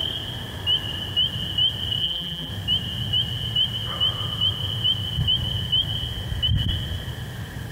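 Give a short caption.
Distant coyote howl.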